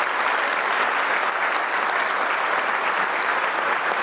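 A large audience clapping steadily, many hands at once.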